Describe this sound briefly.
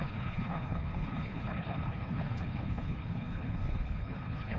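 F-35B fighter jet engines running at taxi power: a loud, steady jet rumble with a thin steady high whine over it.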